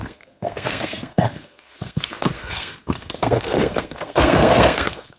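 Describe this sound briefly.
Rummaging through a pile of cardboard boxes and household items.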